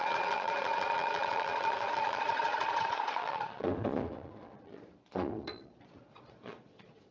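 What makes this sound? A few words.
power tool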